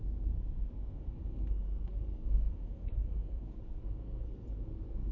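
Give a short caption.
Car driving on a wet road, heard from inside the cabin: a steady low rumble of engine and road noise.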